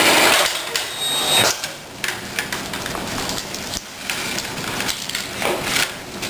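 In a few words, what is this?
sewing machine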